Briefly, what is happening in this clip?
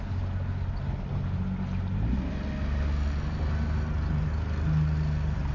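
A 40 hp outboard motor runs under way, pushing the boat.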